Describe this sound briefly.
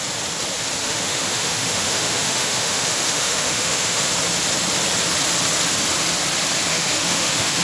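Steady rush of fast-flowing water.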